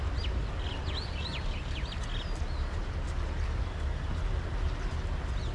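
Birds chirping, a quick run of short high calls between about half a second and two seconds in, over a steady low rumble and rushing noise.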